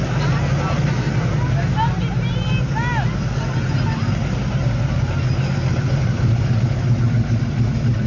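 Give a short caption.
Classic muscle-car engines running with a deep, steady exhaust note as the cars roll slowly past one after another.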